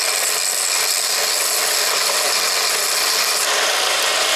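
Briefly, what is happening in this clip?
Bench belt-and-disc sander running steadily over its motor hum, growing harsher in three stretches as an engine connecting rod is pressed to the abrasive belt to take off weight for balancing.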